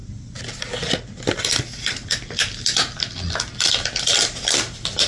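Crinkly packaging being handled and rummaged through in a quick run of sharp rustling strokes, starting about half a second in.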